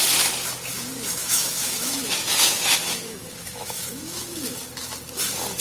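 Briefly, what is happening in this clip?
Chickens scratching and pecking through dry fallen leaves, the leaves rustling in repeated bursts, with short soft low bird calls now and then.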